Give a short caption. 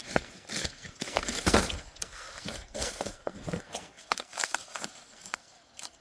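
Dry corn leaves and husks rustling and crackling as ears of corn are broken off the stalks by hand: a busy, irregular run of sharp snaps and cracks.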